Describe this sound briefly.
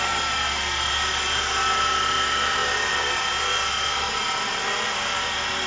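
E-flite Blade SR120 micro electric RC helicopter in flight: a steady high-pitched whine from its electric motors and spinning rotors, its pitch wavering slightly as it manoeuvres.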